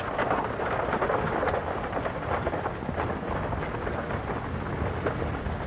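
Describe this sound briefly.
Horse-drawn stagecoach pulling away.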